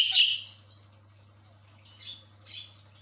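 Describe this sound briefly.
Javan myna (jalak kebo) chattering.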